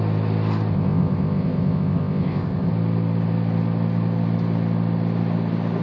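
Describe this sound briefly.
1987 Mazda RX-7's naturally aspirated 13B two-rotor rotary engine, running through headers and straight pipes, cruising at a steady engine speed. It is a constant, even drone heard from inside the cabin.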